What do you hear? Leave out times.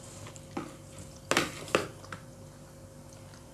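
Eating sounds: metal spoons clicking and scraping against plastic plates of fried rice, and soft chewing, as a few scattered sharp clicks.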